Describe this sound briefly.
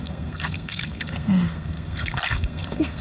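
Hands working through mud and shallow muddy water, with irregular wet splashes, sloshes and squelches as the mud is scooped and stirred.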